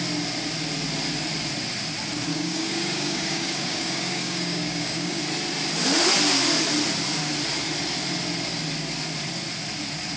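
Ford 351 SVO V8 in a 1971 Mustang Mach 1 idling on its first run, the engine speed drifting slowly up and down. About five and a half seconds in it gets one brief rev that rises and falls straight back to idle.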